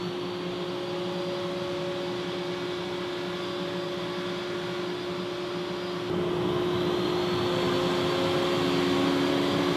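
Plunge router running with a flat chamfer bit, cutting grooves in a board through a slotted template: a steady motor whine. The whine climbs in pitch about half a second in, and again after the sound steps louder about six and a half seconds in.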